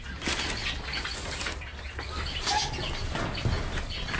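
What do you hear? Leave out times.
A mixed flock of small aviary finches chirping and calling in short notes, with wings fluttering as birds fly about. A few sharp louder knocks cut in.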